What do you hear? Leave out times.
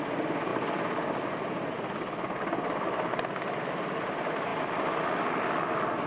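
Helicopter in a slow hover with a line hanging below it for a rescue pickup, its rotor and engine running steadily.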